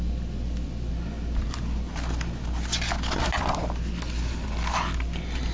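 A page of a hardcover picture book being turned and the book handled: a few short paper rustles and soft clicks, spaced out, over a steady low hum.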